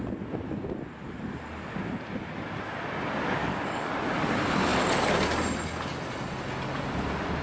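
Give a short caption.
Road traffic on a suburban street: cars passing one after another, engine hum and tyre noise.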